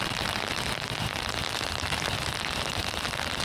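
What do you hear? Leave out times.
Steady rain falling: a dense, even crackle of drops with no let-up.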